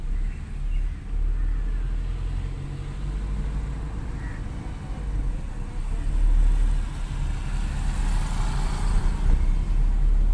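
Steady low rumble of a moving vehicle heard from inside while driving on a paved road, with a swelling rush of noise around seven and a half to nine and a half seconds in.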